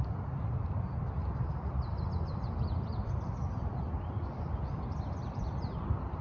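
A golf club strikes the ball on a tee shot near the end with one sharp crack. Before it there is a low steady rumble of wind on the microphone and faint bird chirps.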